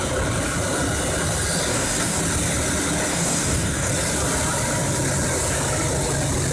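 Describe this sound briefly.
PE plastic recycling extruder line running: a steady mechanical drone from the drive motor and screw, with a constant hiss over it.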